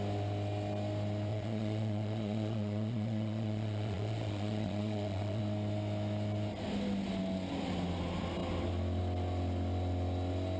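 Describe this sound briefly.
Citroën 2CV race car's air-cooled flat-twin engine running hard under racing load, heard from inside the car, its note climbing slowly.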